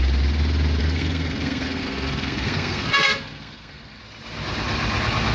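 Road traffic in a jam: vehicle engines running, with a heavy engine rumble in the first second. About three seconds in there is one short horn toot, and then the sound drops away for about a second.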